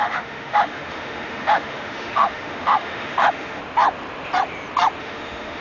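A dog barking repeatedly, about ten short barks roughly two a second, over a steady background rush.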